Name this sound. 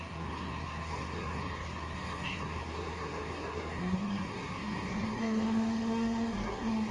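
garbage truck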